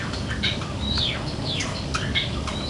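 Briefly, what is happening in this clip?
Pacific parrotlet chattering to itself in short, high chirps.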